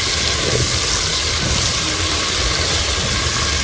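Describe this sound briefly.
Salted lamb and caramelized shallots sizzling steadily as they fry in fat in a pot, stirred now and then with a spatula.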